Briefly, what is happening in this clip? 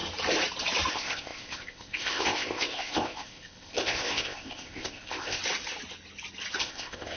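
Water splashing and sloshing in irregular bursts inside a plastic drum as a hand gropes through the shallow water for catfish.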